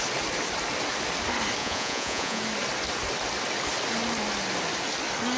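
Shallow river rushing steadily over rocks. Several short, low hums are mixed in, the eater's 'mm' sounds while chewing.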